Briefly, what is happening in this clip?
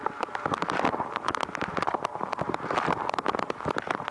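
Water jets of a Haier countertop dishwasher spraying and splashing straight onto a waterproof camera riding inside the wash tub: a dense spatter like heavy rain on a surface.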